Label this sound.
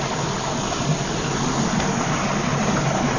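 spring water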